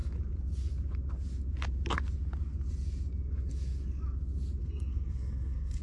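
A slicker brush drawn through a cat's fur in soft, scratchy swishes, with a few sharp clicks of handling, the loudest two just after one and a half seconds in. Under it runs a steady low rumble.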